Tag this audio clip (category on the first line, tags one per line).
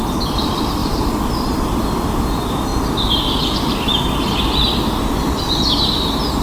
Soundscapes > Nature
modified-soundscape
data-to-sound
soundscape
sound-installation
Dendrophone
nature
phenological-recording
natural-soundscape
weather-data
raspberry-pi
alice-holt-forest
artistic-intervention
field-recording